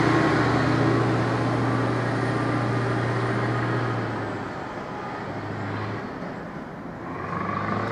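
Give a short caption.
Diesel engine of a Colas Rail Plasser & Theurer 09-4X4/4S track tamper running steadily as the machine moves away along the line.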